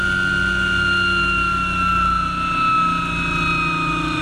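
MD500 helicopter's turboshaft engine running on the deck, heard from inside the cockpit: a high turbine whine slowly falling in pitch over a steady low hum.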